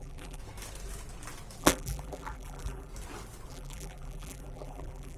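Toddler sucking milk through a straw from a small carton: faint, scattered soft sucking clicks, with one sharp knock about one and a half seconds in.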